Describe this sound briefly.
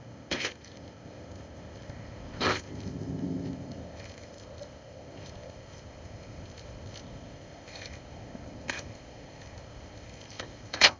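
Steady background noise broken by a few sharp clicks or taps.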